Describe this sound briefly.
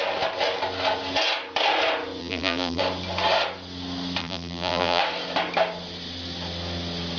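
Metal clicks, knocks and clatter as a chrome kitchen mixer tap and its braided stainless-steel hoses are handled and fitted into a sink's tap hole.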